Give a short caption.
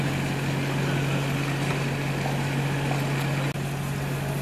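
An engine running steadily, a constant low hum with a noisy rumble over it that barely changes.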